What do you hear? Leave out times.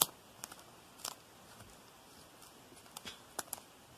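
F1 Savannah cat chewing a freeze-dried rabbit ear.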